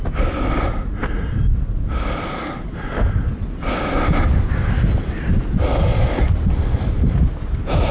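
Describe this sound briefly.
A jogging runner breathing hard and rhythmically, with footfalls on grass and dirt path. The breathing is the sound of sustained running effort.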